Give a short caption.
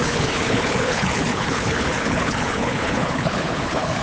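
Spring-fed mountain creek rushing and splashing over rocks below a small waterfall.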